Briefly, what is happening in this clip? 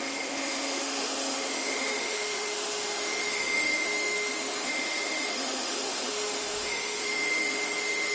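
Upright carpet cleaner running steadily as it is pushed across a woven rug, its motor giving a continuous hum with a steady high whine over it.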